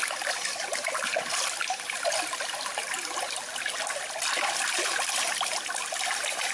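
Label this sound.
water splashing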